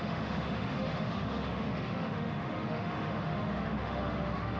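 Concorde's Olympus 593 jet engine running at high power with reheat lit on a test stand: a steady, deep roar.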